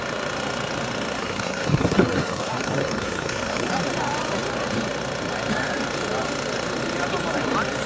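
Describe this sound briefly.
A crowd of many people talking at once, over the steady sound of a vehicle engine idling.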